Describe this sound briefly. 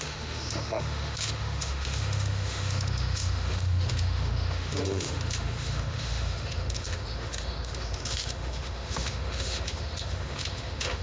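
People eating with their hands: scattered sharp crunches and clicks of chewing raw vegetables and food, over a steady low rumble.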